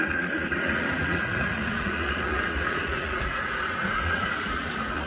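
Model train locomotive running along the layout track: a steady whir from its small electric motor and gearing.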